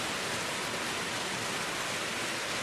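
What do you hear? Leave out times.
Steady hiss of an indoor swimming-pool hall, the even roar of the natatorium's air and water systems with no distinct events.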